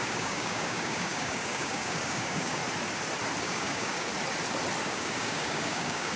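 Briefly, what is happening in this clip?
Fast river water rushing over rocks and rapids.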